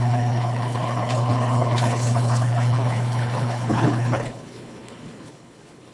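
Electric motor of a motorized projection screen running with a steady low hum as the screen lowers. It stops about four seconds in, with a couple of light knocks near the stop.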